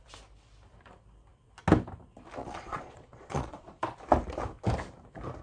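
Handling noise on a wooden workbench: a click at the start, then a run of about half a dozen dull knocks and thumps from about one and a half seconds in.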